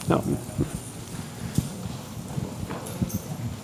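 Room tone in a large meeting room with scattered soft knocks, clicks and shuffling from a seated audience, and a single spoken "No" just after the start.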